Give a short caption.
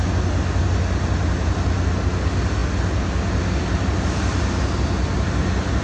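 Heavy machinery running at a steady drone: a strong deep hum with a few steady tones above it and an even hiss, unchanging throughout.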